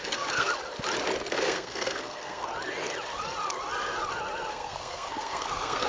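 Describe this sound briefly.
3D-printed 1/12-scale Spyker KAT radio-control tracked dump truck driving over hard, crusty snow and dirt. Its drive whines over the rattle of its tracks.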